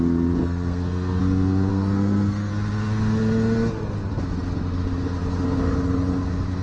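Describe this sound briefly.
Aprilia 50cc motorcycle engine running under way. Its pitch dips and climbs again early, peaks and falls back.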